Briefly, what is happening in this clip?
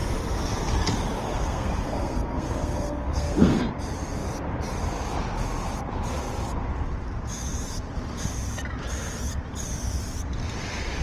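Aerosol spray paint can hissing in repeated short bursts with brief breaks between them, over a steady rumble of street traffic.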